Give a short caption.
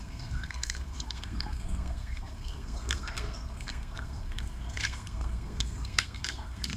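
Irregular small clicks, crinkles and rustles of hands working a plastic toy train loose from its plastic packaging fastenings.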